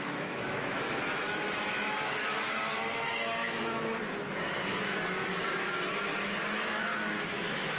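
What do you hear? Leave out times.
Engines of a pack of banger racing cars running hard together, a dense mix of engine notes rising and falling as they rev through the bends.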